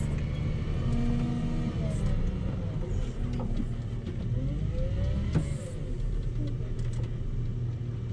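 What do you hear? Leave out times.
Volvo L60H wheel loader's diesel engine, heard from inside the cab, revving up and down repeatedly as it pushes snow.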